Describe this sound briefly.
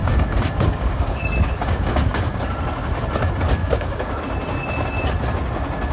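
Ride in a carriage of the 15-inch-gauge Perrygrove Railway steam train: a steady rumble with the clickety-clack of wheels over rail joints, and short, high, thin squeals that come and go as the wheels take the curve.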